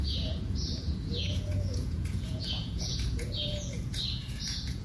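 A small bird chirping faintly and repeatedly, short high chirps at about two a second.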